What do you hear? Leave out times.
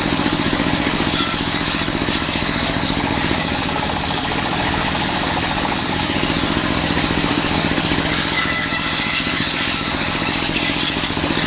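Homemade belt-driven circular sawmill powered by a stationary single-cylinder diesel engine, running steadily.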